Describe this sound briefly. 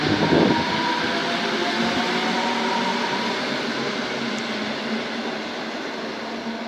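NS Mat '64 electric multiple unit passing and pulling away.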